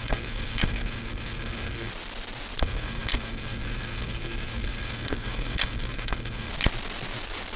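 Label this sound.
computer mouse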